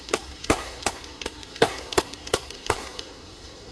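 A pistol fired rapidly, about nine sharp shots evenly spaced at roughly three a second, stopping about three seconds in.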